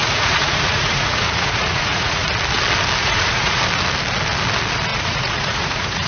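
Steady rain falling and pattering on a fishing umbrella overhead, with a low rumble underneath.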